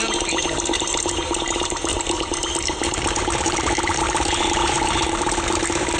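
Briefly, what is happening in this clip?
Live electroacoustic improvised soundscape: a dense noisy texture with scattered crackles over steady low drone tones.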